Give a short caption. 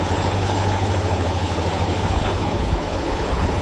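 Steady low engine rumble with a pulsing hum.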